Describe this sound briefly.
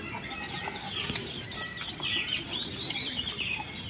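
Small birds chirping and calling, with many short rising and falling whistles overlapping, and occasional faint clicks.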